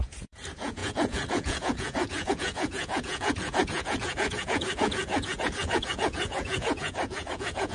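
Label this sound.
hand saw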